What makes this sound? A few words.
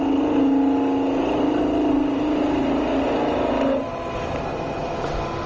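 wood lathe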